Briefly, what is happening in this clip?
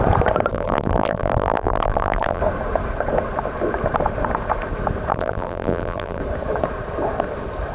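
Water heard from a microphone held underwater: muffled sloshing and gurgling.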